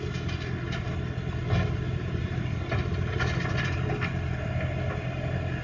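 Diesel engine of heavy site plant running steadily at a low hum, with a few sharp knocks and clanks of work, the loudest about one and a half seconds in.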